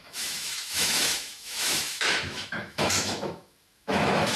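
Kitchen cupboard and drawer noises: several irregular knocks and rattles, with sharp ones about two and three seconds in, a short break, and the loudest stretch near the end.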